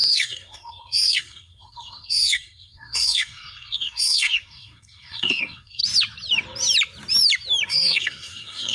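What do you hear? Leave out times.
Chicks cheeping in a steady high chatter.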